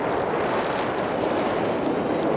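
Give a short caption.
Wind rushing over the microphone of a paraglider pilot in flight: a loud, steady roar of wind noise.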